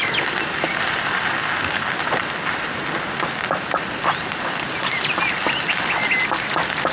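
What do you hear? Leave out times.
Wooden spatula scraping and knocking against a small frying pan while egg is stirred into fried rice.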